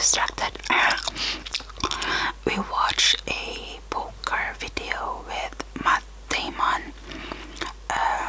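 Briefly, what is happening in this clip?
Close-miked gum chewing.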